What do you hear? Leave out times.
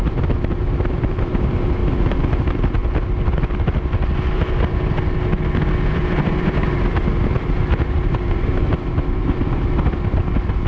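Bass boat's outboard motor running at a steady speed under way, with the rush of the hull over the water and wind buffeting the microphone.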